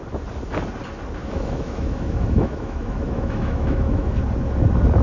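Strong wind buffeting the microphone on a ferry's open deck in rough seas: a heavy low rumble that swells louder about two-thirds of the way through, with scattered knocks.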